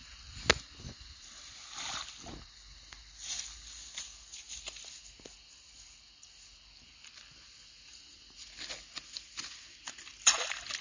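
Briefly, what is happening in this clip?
Handling noises while a small fish is unhooked and put into a mesh keep net at the water's edge: scattered faint clicks, taps and rustles.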